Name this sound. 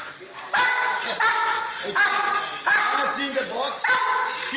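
dog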